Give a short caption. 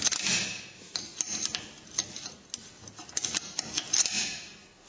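Lada Priora front strut assembly being twisted back and forth by its top mount.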